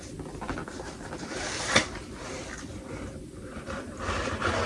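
Cardboard mailer box being opened by hand: rustling and scraping of the lid and flaps, with one sharp snap about one and a half seconds in and louder rustling near the end as the lid comes up.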